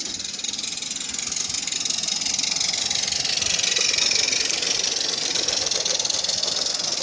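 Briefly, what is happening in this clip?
A 16mm-scale live-steam Decauville 0-4-0 locomotive and its train running on garden-railway track.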